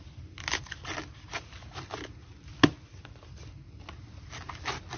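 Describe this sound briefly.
A green banana pseudostem being cut and torn through by hand, with scattered sharp cracks and snaps of the fibrous, watery stem.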